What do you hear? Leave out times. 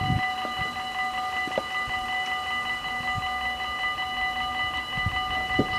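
Level-crossing warning bells ringing steadily with a fast, even ring, the signal that a train is due.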